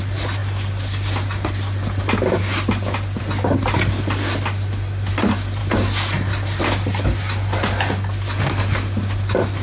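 Hands kneading brown bread dough on a floured wooden board: soft, irregular thuds and knocks as the dough is pushed, folded and rocked, over a steady low hum.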